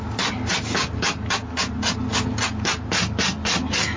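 A knife scraping over baked tandoor naan in fast, even strokes, about four a second.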